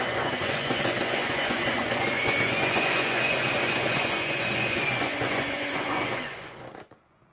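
Bifinett electric hand mixer running steadily, its beaters whisking a cream mixture in a bowl, with a thin motor whine that rises slightly in pitch midway. It is switched off about six and a half seconds in and winds down quickly.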